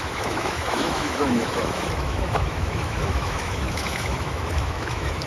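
Fast-flowing river water rushing steadily, with wind rumbling on the microphone.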